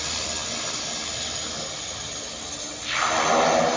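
Beechcraft C90 King Air's twin PT6A turboprop engines running as the aircraft taxis away: a steady turbine whine with propeller noise, swelling louder for about a second near the end.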